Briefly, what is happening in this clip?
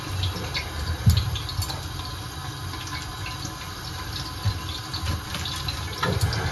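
A knife cutting artichokes into quarters, with irregular clicks and knocks of the blade and board, over a steady hiss.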